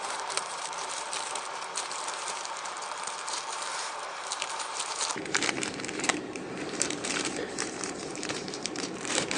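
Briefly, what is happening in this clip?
Thin clear plastic pouch crinkling as it is handled and pulled open by hand.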